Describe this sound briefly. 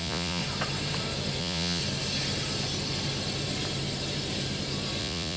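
A locomotive standing still, giving off a steady hiss over a low, even hum.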